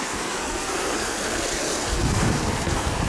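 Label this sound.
stream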